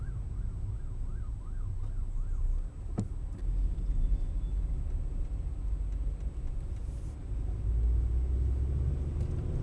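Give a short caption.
Low road and engine rumble of a car driving, heard from inside the car through a dashcam.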